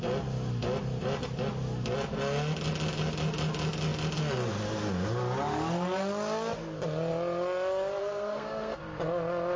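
Subaru Impreza WRX STI Spec C's turbocharged flat-four rally engine, blipped over and over at the start line, about twice a second. It then launches: the revs dip and climb, then rise in steps as it changes gear. Near the end the sound switches to a steadier engine drone.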